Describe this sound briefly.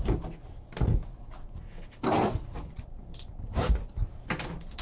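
Hands handling and opening a metal Upper Deck Exquisite Basketball box tin on a tabletop: a long irregular series of sharp knocks, taps and clicks.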